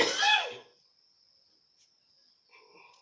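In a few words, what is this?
cough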